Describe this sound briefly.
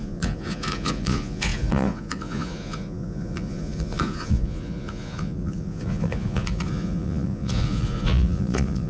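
Irregular sharp plastic and metal clicks and taps as a wall receptacle and its wires are handled and pushed into a backsplash electrical box and the cover plate is pressed on, over a steady low hum.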